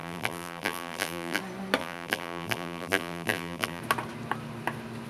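Kitchen utensils knocking on a hard container or surface: a quick, irregular run of sharp taps, about four a second.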